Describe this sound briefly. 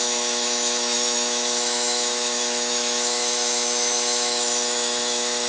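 Black+Decker handheld belt sander running steadily with a motor whine, an old sanding belt grinding forge scale off a steel piece down to bare metal. The whine dips slightly again and again as the steel is pressed onto the belt.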